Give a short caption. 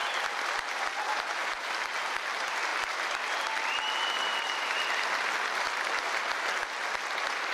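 Sustained applause from a large audience in an auditorium, a dense patter of many hands clapping.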